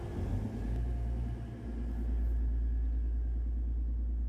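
TransPennine Express Class 185 diesel multiple unit moving away along the platform, its underfloor diesel engines giving a deep, steady rumble. The higher sounds fade after about two seconds as it draws off.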